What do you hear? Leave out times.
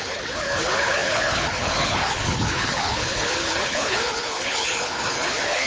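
Several nitro RC cars' small glow-fuel two-stroke engines running at once, their high-pitched whines rising and falling in pitch as they accelerate and brake around the track.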